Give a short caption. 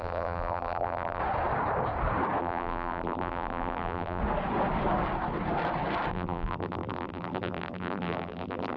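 Saab 35 Draken's single afterburning Volvo RM6 turbojet (a licence-built Rolls-Royce Avon) in a display pass with the afterburner lit.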